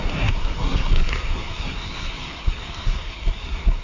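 Open canoe being paddled through river rapids: rushing, choppy water around the hull, with wind rumbling on the microphone.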